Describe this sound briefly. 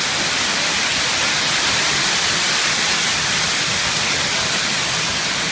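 Heavy hailstorm: a dense, steady hiss of hailstones pelting down and striking the ground.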